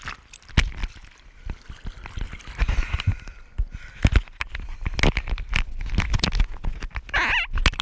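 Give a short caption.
Seawater splashing and sloshing around a small camera held at the nose of a surfboard, with many irregular knocks and rubs from a hand on the camera housing over a fluctuating low rumble.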